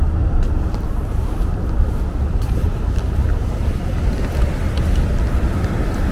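Street ambience at a wide intersection: a steady low rumble of road traffic, with a few faint ticks over it.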